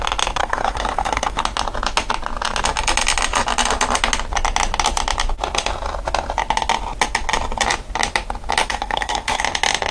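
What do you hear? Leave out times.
Drawing tools scratching on sketchbook paper in quick, dense strokes: a dip-pen nib inking lines and pencil hatching and shading.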